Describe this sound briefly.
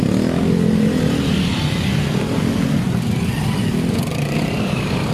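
Many motorcycles running together in a dense pack, a continuous low engine rumble with engine notes rising and falling as riders work the throttle, heard from among the moving bikes.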